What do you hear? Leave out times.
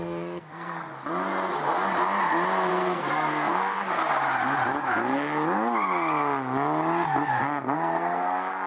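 Lada Classic-series rally car's four-cylinder engine revving hard, its pitch climbing and dropping again and again through gear changes and lifts for corners, with tyre noise as it slides on the loose stage surface.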